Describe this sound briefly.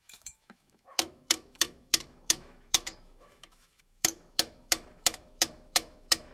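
Metal tool tapping a steel dust cap onto a trailer wheel hub to seat it.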